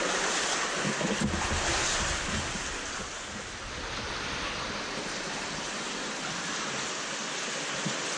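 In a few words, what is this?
stream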